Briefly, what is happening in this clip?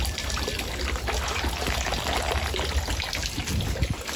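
Soft water trickling at a fish pond, with many small pops and splashes on the surface as tilapia take floating feed pellets.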